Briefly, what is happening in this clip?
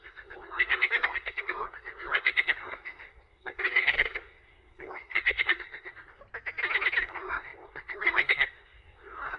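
A chorus of frogs croaking at a pond.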